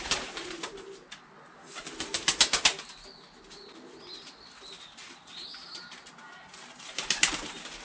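Pigeons (Turkish tumblers) flapping their wings as they fly in and land at the loft, with a quick run of wing claps about one and a half to two and a half seconds in and more flapping near the end. Soft pigeon cooing between the wingbeats.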